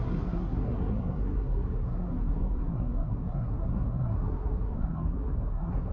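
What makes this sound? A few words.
car engine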